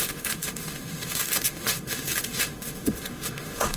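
Cards being handled and laid down on a tabletop: a run of light clicks and rustles, with one sharper snap near the end.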